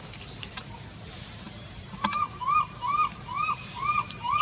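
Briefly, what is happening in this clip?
A baby macaque crying.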